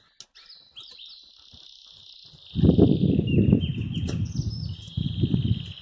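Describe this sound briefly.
Pintagol, a canary × hooded siskin hybrid, singing.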